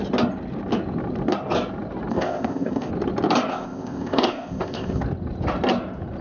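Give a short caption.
Summer toboggan sled running in a steel chute.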